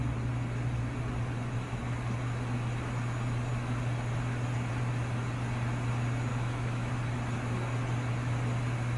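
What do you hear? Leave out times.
The ATR 72-600's twin turboprop engines and propellers at takeoff power, heard from the cockpit during lift-off and climb-out: a loud, steady low drone.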